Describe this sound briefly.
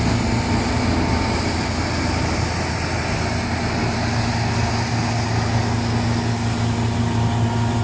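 Claas combine harvester cutting wheat with its V540 grain header.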